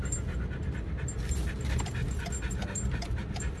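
A dog panting hard in a steady run of quick breaths inside a moving car's cabin, over the car's low road and engine rumble.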